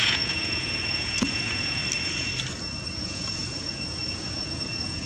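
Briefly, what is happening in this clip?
A steady high-pitched whine held at one pitch throughout, over a rough low background rumble, with one short click.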